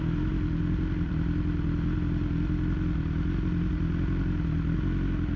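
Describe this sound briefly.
2022 BMW S 1000 R's inline-four engine running at a steady cruise under a continuous hiss.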